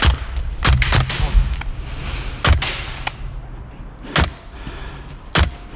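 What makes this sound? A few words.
airsoft gun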